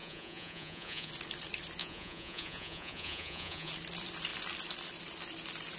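Egg-coated tofu pieces sizzling in hot oil in a wok: a steady hiss with scattered crackles.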